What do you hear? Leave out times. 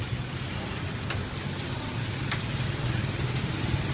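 Steady low rumble of street traffic.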